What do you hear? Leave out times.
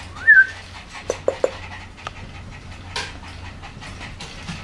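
Three-month-old poodle puppy panting.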